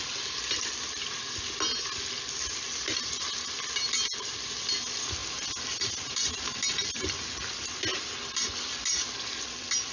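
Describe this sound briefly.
Sliced onions sizzling in hot oil and ghee in an Instant Pot's stainless steel inner pot on sauté. A metal spoon stirs them, clinking and scraping sharply against the pot many times at an irregular pace.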